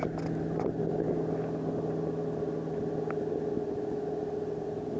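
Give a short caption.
A boat motor running with a steady, even hum.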